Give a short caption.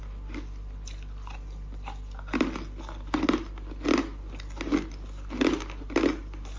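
Close-up chewing and crunching of a chunk of soft, frosty ice.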